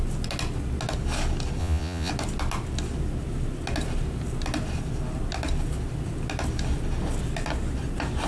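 Computer keyboard keys clicking in short, irregular runs, with a faint low hum underneath.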